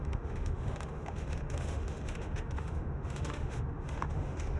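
Plastic packaging of a soft-bait pack crinkling and crackling as it is handled and opened, many short irregular clicks, over a steady low rumble.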